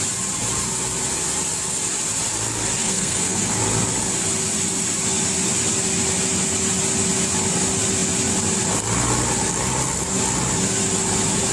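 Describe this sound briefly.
Powered sawmill saw bench running without a break while logs and planks are ripped lengthwise into boards. Its steady motor hum sits under a constant high hiss of blade and wood.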